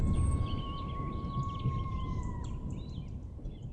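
Nature ambience with scattered bird chirps and a long, steady whistle-like tone that dips slightly and stops about two and a half seconds in, over a low rumble dying away in the first second.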